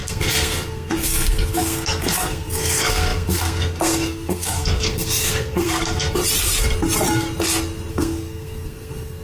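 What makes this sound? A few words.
spatula stirring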